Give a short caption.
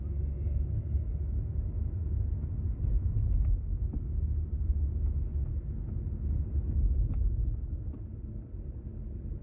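Car engine and road rumble heard from inside the cabin while driving.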